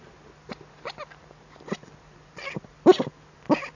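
Eurasian eagle-owl at its nest giving a series of about six short, sharp calls, the later ones louder.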